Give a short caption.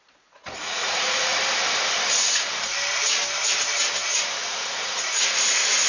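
A few handling clicks and knocks.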